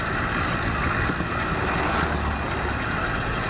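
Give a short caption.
Motorized bicycle's small engine running steadily while riding, with road and wind noise.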